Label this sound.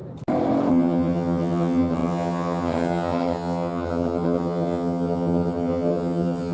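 car engine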